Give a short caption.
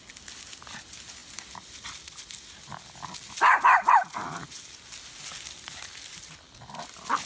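A dog barking.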